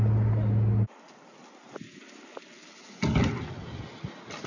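A steady low mechanical hum that cuts off suddenly about a second in, then faint outdoor background with a couple of light ticks and a brief rustle about three seconds in.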